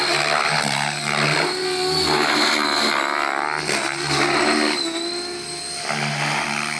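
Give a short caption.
Align T-Rex 700E Pro DFC electric RC helicopter in flight: a steady high whine from the electric motor drive under the whoosh of the rotor blades, which swells and fades repeatedly as the helicopter manoeuvres.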